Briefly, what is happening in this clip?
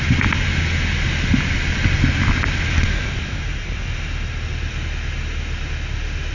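Light plane's piston engine and airflow heard from inside the cockpit during approach and landing roll.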